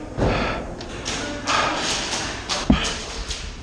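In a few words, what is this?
airsoft gun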